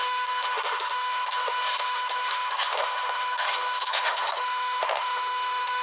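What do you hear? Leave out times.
Many irregular clicks, taps and scrapes of a utensil against a metal baking tray and a glass baking dish as pieces of baked pumpkin samsa are cut and laid in.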